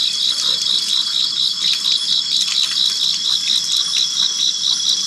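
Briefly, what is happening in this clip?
Night-calling insects in a steady, high, rapidly pulsing trill.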